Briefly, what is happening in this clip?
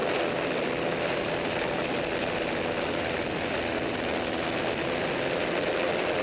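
Cygnet amphibious trike's engine and pusher propeller running steadily at low power.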